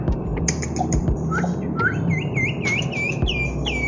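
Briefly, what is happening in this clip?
Common iora (cipoh) whistling.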